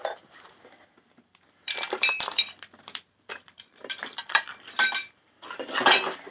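Metal pots, pans and dishes clinking and clattering as they are stepped on and pushed aside on a cluttered floor. The clatter comes in several bursts, starting about one and a half seconds in, with short metallic rings among the knocks.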